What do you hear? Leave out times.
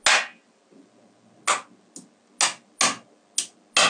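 Small magnetic balls snapping together in sharp clicks at uneven spacing.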